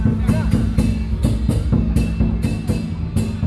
Traditional Festivals, The sound of firecrackers, Traffic Sound
Please turn up the volume a little. Binaural recordings, Sony PCM D100+ Soundman OKM II
Taipei City, Taiwan, 12 April 2014, 20:29